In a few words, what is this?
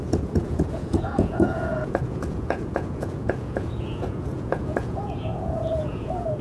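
knife chopping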